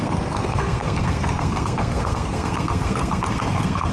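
Hooves of a group of Marwari horses clip-clopping on a road: many irregular, overlapping hoof strikes that come thicker from about one and a half seconds in, over a steady low rumble.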